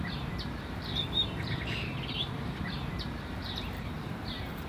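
Small birds chirping in short, repeated calls, about two a second, over a steady low background rumble.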